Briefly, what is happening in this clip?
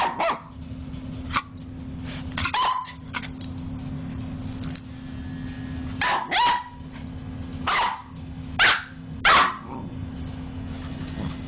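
A Pembroke Welsh Corgi puppy barking: a dozen or so short, sharp barks at irregular intervals, several in quick pairs. Under the barks is the steady low hum of a handheld electric massager's vibrating motor, left running.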